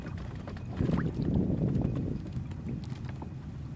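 Wind rumbling on the microphone over water lapping against a sailing kayak's hull. The rumble swells about a second in and eases off, with a few faint ticks.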